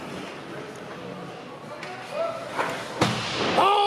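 A single sharp crack of a hockey stick striking the puck on a shootout shot, about three seconds in, heard over the echoing hubbub of an ice rink. Voices call out just before the crack and again near the end.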